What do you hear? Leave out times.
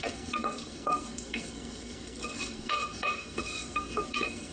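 Metal spoon scraping and clinking against a stainless steel saucepan and a ceramic casserole dish as thick creamy pot-pie filling is scooped out.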